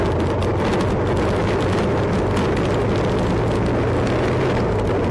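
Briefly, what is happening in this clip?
Motorcycle engine running at steady road speed under heavy wind buffeting on the microphone.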